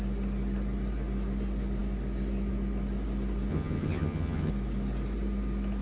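A train running, heard from inside the carriage: a loud, steady low rumble with a constant motor hum. One lower hum tone drops out near the end.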